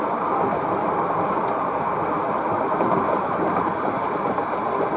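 Steady road and tyre noise with engine hum from a car driving along a highway, heard from inside the cabin through a dash cam.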